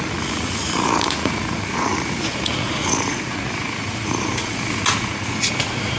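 Ginger Persian kitten purring softly and steadily, with two faint clicks, one about one and a half seconds in and one near the end.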